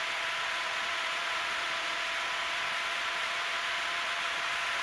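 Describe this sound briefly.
Electric motor and propeller of a HobbyZone Super Cub RC plane in steady cruise, heard from an onboard camera: a constant whine of several tones over a strong rush of wind and propeller air. The pitch drifts only a little.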